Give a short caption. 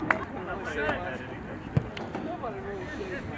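Distant shouts from players and spectators across an open soccer field.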